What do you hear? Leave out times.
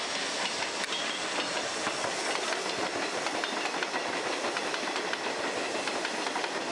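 R62A subway train on the 7 line running past on elevated track. Its wheels and rails make a steady rushing noise, with rapid clickety-clack over the rail joints.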